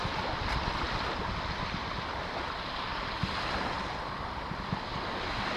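Steady outdoor noise of surf and wind buffeting the microphone, with a few faint low bumps.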